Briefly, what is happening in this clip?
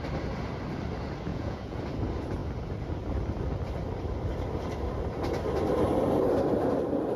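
INKA stainless-steel New Generation passenger train running on the rails: a steady rumble with repeated wheel clicks.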